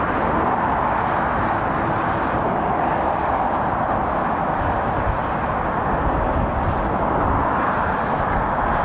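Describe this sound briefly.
Steady roar of heavy motorway traffic, mostly tyre noise from cars and lorries passing at speed.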